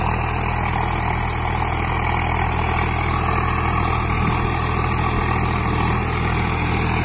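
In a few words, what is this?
tractor engine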